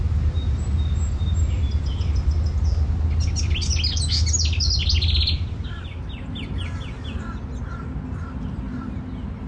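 Wild birds calling: thin high notes at first, then a burst of loud, harsh chirps about three to five seconds in, followed by a run of softer repeated notes. A low rumble runs underneath and stops about five seconds in.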